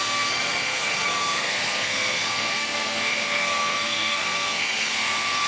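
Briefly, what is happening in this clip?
Raimann KR 230D crawler-feed multi-rip circular saw running, first spinning with no workpiece with a hiss.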